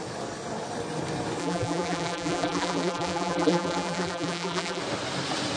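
Model railway train running on its track: a steady rumble with a faint electric-motor whir, growing louder about one and a half seconds in and easing off slightly near the end.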